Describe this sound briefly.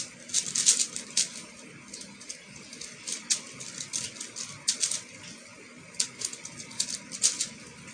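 Plastic speed cube being turned fast by hand: rapid runs of clicking and clacking layer turns, thinning out briefly now and then.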